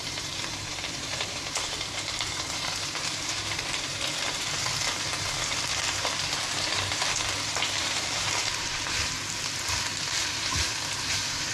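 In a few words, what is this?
frying pan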